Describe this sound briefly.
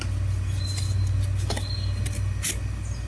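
A few faint clicks and knocks as wooden and PVC sill pieces are handled on a table saw's top, over a steady low hum.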